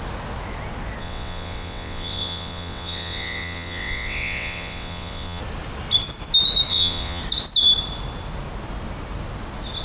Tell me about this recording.
Forest ambience with anthropophony, a horse and some people passing by, birds, wind in the trees, dog barking, distant traffic noise and bassy agricultural machinery. Zoom H6 recorder in-built xy microphone with furry wind protection.